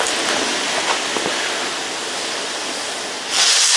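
Small cannon's fuse burning with a steady hiss and a few faint crackles. Near the end comes one loud hissing whoosh lasting about half a second: the smokeless powder charge blowing out through the fuse hole without building pressure, so the cannon does not fire and its lead ball stays stuck in the barrel.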